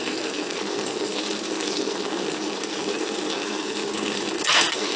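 Chicken marsala cream sauce simmering in a stainless skillet, a steady bubbling. About four and a half seconds in there are a few sharp clicks or scrapes.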